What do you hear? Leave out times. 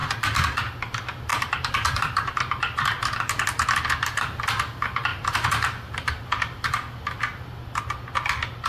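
Typing on a MoErgo Glove80 split ergonomic keyboard.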